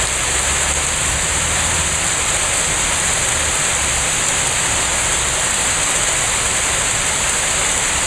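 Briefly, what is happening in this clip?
Torrential thunderstorm rain pouring steadily, a constant hiss, with low thunder rumbling at times.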